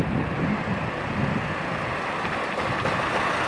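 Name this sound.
vehicle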